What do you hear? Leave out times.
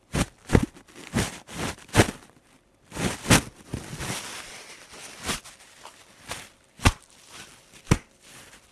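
Repeated impacts and friction on a soft sheet: irregular sharp hits, some much louder than others, with stretches of rubbing and scraping between them.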